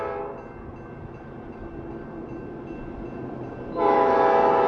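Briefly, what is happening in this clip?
Freight locomotive air horn.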